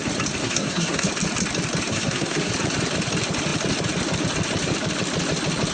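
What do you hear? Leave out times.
Old single-cylinder stationary diesel engines running with a fast, steady firing beat.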